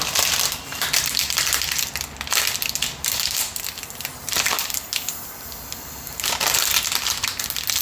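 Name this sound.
snack bag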